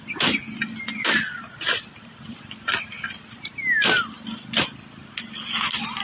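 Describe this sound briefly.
Stems and dry stalks snapping and crackling as someone pulls at and pushes into thick brush.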